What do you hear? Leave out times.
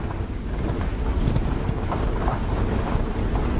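Car driving slowly along a rough unpaved lane: a steady low rumble of engine and road noise, with wind buffeting the microphone.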